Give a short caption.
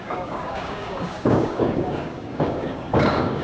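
Candlepin bowling: a small ball rolling down a wooden lane.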